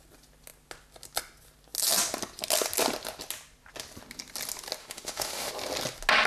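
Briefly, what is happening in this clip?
Rustling of paper and plastic collectible packaging being handled, with scattered small clicks and taps.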